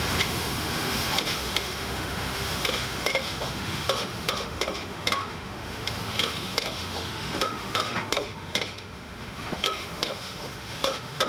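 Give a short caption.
Stir-frying at a street-food stall: a spatula scrapes and clatters against the pan over a steady sizzle.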